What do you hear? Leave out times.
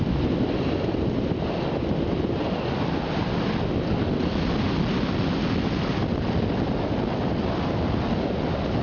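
Freefall wind rushing over a skydiver's camera microphone: loud, steady rumbling noise with no let-up.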